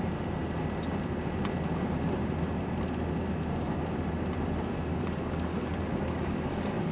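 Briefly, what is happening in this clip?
Steady road noise heard from inside a moving vehicle on a wet highway: low engine hum under a constant hiss of tyres on wet pavement.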